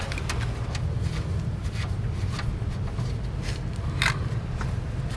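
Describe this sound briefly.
Scattered light clicks and taps of hand tools working on the radiator mounting bolts, over a low steady hum.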